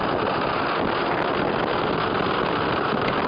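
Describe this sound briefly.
Motorcycle and car engines running in moving traffic, heard from a moving car with its window open, under loud, steady road and wind noise.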